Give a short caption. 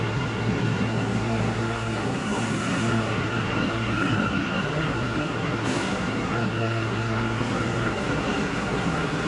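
R179 subway train moving slowly along an underground station platform.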